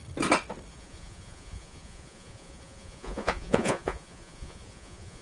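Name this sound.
electric screwdriver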